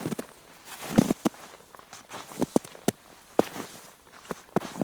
Sound effects > Human sounds and actions
footsteps on snow
footsteps snow, recorded with zoom h6
winter, snow, footsteps, walk